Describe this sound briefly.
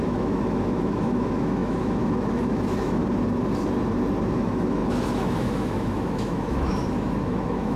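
Interior of a JR East 701 series electric train running between stations: steady rumble of wheels on rail with a constant motor hum.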